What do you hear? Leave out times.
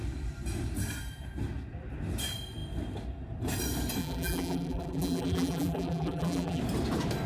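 Norfolk Southern diesel locomotive passing close, its engine rumbling.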